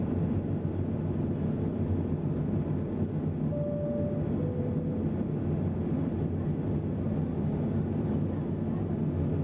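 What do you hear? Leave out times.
Boeing 737-300's CFM56 jet engines at idle, heard from inside the cabin as a steady low hum while the aircraft waits or taxis slowly.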